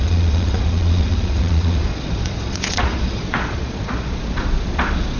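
Unripe green almond fruit being pried apart by hand: a few soft clicks and squishy cracks from the green hull, the loudest about two and a half seconds in, over a faint low hum at first.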